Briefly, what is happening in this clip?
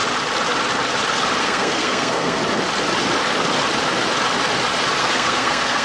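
Boat under way: a two-stroke outboard motor running steadily, mixed with a steady rush of water and wind noise.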